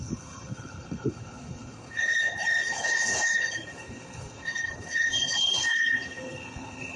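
Citadis Dualis tram-train approaching over curved track and switches, its wheels squealing in a high, steady tone that comes and goes in two stretches, starting about two seconds in and again about five seconds in.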